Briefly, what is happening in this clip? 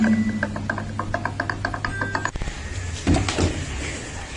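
Light, quick mechanical ticking and clicking from an Epson EcoTank printer being refilled from an Epson 104 ink bottle, over a low steady hum.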